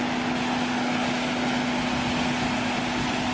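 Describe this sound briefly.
John Deere 850K crawler dozer working close by, its diesel engine running steadily under load as the blade pushes sand. The engine note holds steady.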